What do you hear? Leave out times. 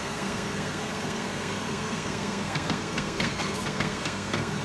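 Steady hum of a kitchen fan over a hot cast-iron griddle.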